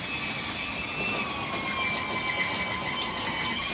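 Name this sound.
hydraulic system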